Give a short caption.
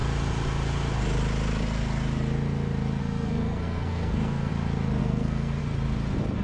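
AGT DM12-C mini excavator's small engine running under hydraulic load as the boom, bucket and tracks are worked, its note shifting several times as the controls are moved.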